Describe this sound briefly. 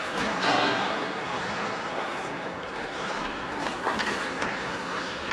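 Ice hockey practice on the rink: skate blades scraping across the ice in several loud swishes over a steady hiss, with a few sharp clacks of sticks and pucks.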